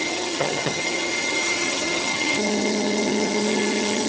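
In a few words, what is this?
bandsaw and planer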